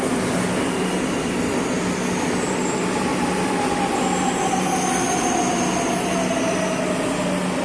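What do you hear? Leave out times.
Madrid Metro electric trains at an underground platform. Early on the motor whine rises in pitch as a train gathers speed.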